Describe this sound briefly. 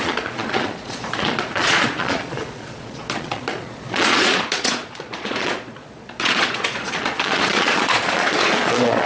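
Irregular rustling and crinkling of bags being handled: a large plastic bag of wood shavings.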